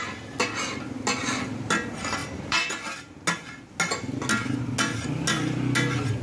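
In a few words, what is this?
spatula on griddle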